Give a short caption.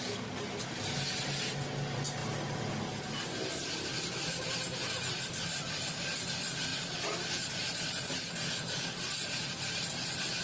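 Hand chain hoist being hauled.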